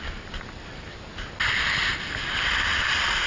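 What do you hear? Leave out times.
Skis sliding and scraping over snow, with scattered sharp clicks.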